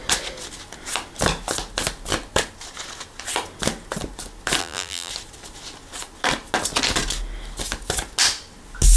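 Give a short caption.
Tarot cards being shuffled by hand: clusters of quick papery card clicks come and go.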